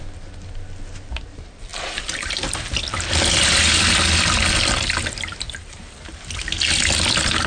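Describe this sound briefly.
Sponges being rinsed under a running tap and squeezed out.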